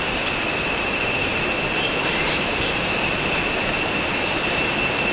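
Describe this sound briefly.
Steady high-pitched insect chorus holding two unbroken tones.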